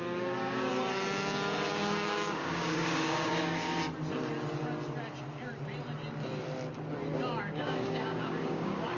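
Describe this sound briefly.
A pack of stock race cars running together on a paved oval, their engines revving up and falling away as they pass through the corners. Several cars are heard at once, swelling loudest as the field goes by.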